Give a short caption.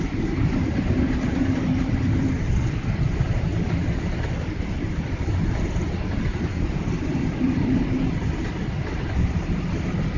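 Steady low rumble of jet engines and rushing air heard inside an airliner's cabin on its descent to land, with a faint hum that comes and goes a few times.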